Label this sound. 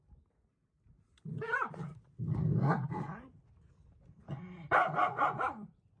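dog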